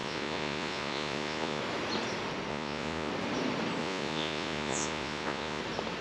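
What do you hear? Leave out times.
Outdoor park ambience.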